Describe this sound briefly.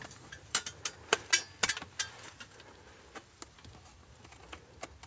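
Light metal clinks and clacks as a thin steel plate is handled and fitted against a Folding Firebox stove.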